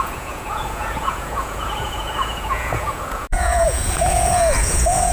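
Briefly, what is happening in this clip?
Birds calling: faint chirps and short trills.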